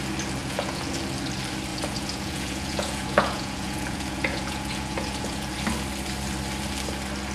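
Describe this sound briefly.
Sliced onions sizzling in hot oil in a wok, stirred with a wooden spatula, with a few sharp taps and scrapes of the spatula against the pan. The onions are only being softened, not browned.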